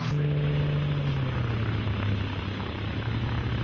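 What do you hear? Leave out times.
Edge 540 aerobatic plane's propeller engine passing low and close.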